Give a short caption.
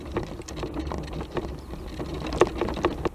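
Off-road Tramper mobility scooter's electric drive running as it climbs a rough gravel track, with the tyres crackling over stones.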